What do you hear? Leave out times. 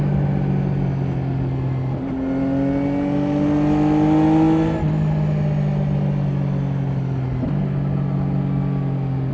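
2024 Yamaha Tracer 9 GT's 890 cc inline-three on the stock exhaust, heard from the rider's seat. The engine climbs in revs.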